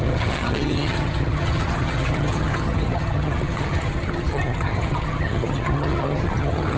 台北市中山區民安里 - Walking across the different streets
Walking across the different streets, Environmental sounds, Motorcycle sound, Traffic Sound, Walking through a variety of different kinds of shops, Binaural recordings, Zoom H4n+ Soundman OKM II
Taipei City, Taiwan, 6 February 2014, ~14:00